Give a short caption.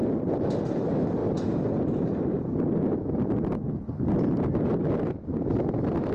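Wind buffeting the camera microphone in uneven gusts, with distant voices of players and spectators underneath.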